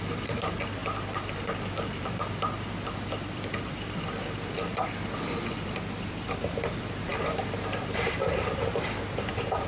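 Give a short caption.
Scattered small metallic clicks and taps from dome jaws and their screws being fitted by hand to a Record Power SC2 woodturning chuck and done up finger tight. They come irregularly over a faint steady low hum.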